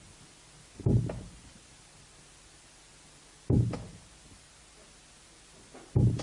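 Three steel-tip darts hitting a sisal bristle dartboard, one at a time about two and a half seconds apart, each a sharp thud that dies away quickly.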